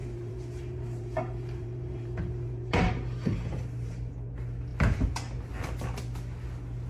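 Kitchen clatter of dishes and utensils knocking against a counter. There is a sharp knock about two and a half seconds in, another about two seconds later, and a few lighter clicks, all over a steady low hum.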